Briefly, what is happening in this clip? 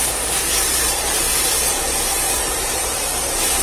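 Hand-held hair dryer running steadily, blowing onto short hair.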